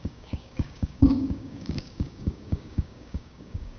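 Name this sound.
whispering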